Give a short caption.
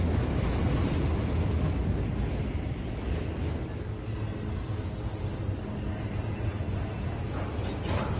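Empty Union Pacific autorack freight cars rolling past: a steady rumble of steel wheels on the rails.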